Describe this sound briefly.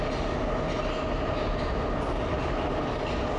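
Soviet-built metro car heard from inside while running through the tunnel: a steady rumble and rattle of wheels under a motor whine.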